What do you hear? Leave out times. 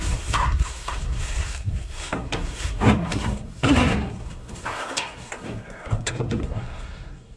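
Rusty sheet-steel side hood panel of a 1957 Autocar truck being unlatched and forced open by hand: irregular metal clanks and scrapes, with the stiff hinges creaking.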